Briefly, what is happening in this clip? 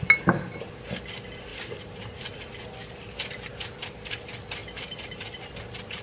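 Plastic shaker jar of everything bagel seasoning shaken over a plate.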